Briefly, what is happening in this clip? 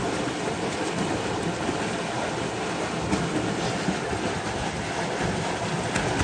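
A steady low rumble with scattered sharp clicks.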